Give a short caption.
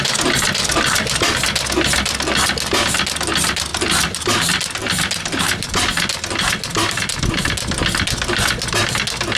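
1911 Tangye AA 'Benzoline' single-cylinder stationary petrol engine running on its original magneto ignition: a steady mechanical clatter of quick ticks.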